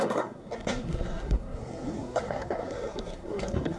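Metal sockets and a ratchet handle clattering and clicking in a plastic socket set case as a 6 mm socket is picked out, with a dull knock about one and a half seconds in.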